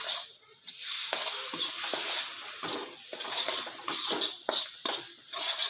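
Steel spoon scraping and stirring thick masala paste around a metal kadhai in irregular strokes, over the steady sizzle of the oil the paste is frying in on low heat.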